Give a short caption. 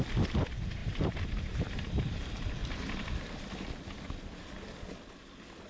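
Wind buffeting an action camera's microphone along with the rattles and knocks of a mountain bike ridden over rough ground.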